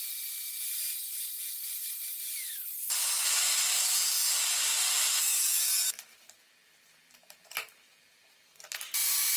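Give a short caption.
Electric grinders cutting and grinding a steel threaded bolt: a steady, high-pitched grinding noise in three stretches, the first ending in a falling whine. Between the stretches come a few light taps and scrapes.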